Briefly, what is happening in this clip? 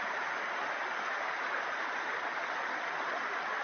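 Muddy floodwater rushing in a fast, churning current across flooded ground.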